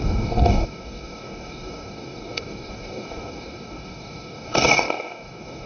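A single shotgun shot about five seconds in: one sharp blast with a short echo trailing off. Before it comes a brief rustle of movement, and low wind on the microphone near the end.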